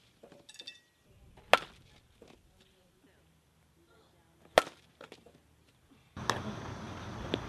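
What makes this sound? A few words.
softball bat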